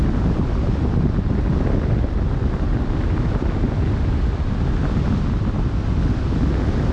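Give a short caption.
Wind buffeting the microphone over the rushing wash of open-ocean waves, a steady dense noise heaviest in the low end.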